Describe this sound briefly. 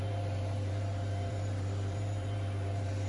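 Tractor engine under load driving a Gehl pull-type forage harvester that is chopping standing corn, heard from inside the tractor cab: a loud, steady drone with a constant low hum.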